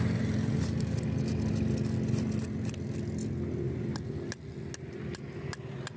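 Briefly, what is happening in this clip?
A knife blade scraping the scales off a whole tilapia on concrete, a rapid run of short rasping scrapes and clicks.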